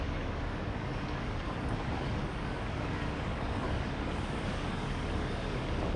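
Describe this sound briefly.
Hong Kong double-decker tram running on street rails amid city traffic: a steady mix of road noise and the tram's own rumble.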